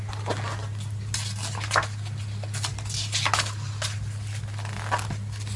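Pages of a paper book being turned and handled: several short papery rustles and flicks, over a steady low hum.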